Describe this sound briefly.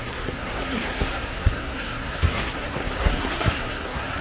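Steady rain falling.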